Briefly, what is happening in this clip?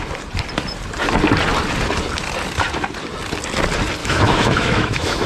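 Mountain bike riding a muddy trail.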